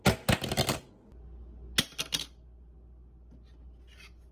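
Metal American Express Gold card dropped onto a hard surface, clattering in a quick run of clinks and bounces, then three lighter clinks about two seconds in.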